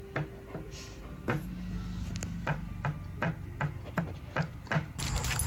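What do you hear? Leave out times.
A basset hound's claws clicking on a hard floor as she walks.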